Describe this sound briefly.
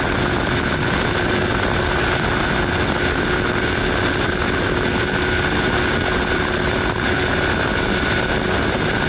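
Honda CBR650R inline-four engine running at high revs at speed.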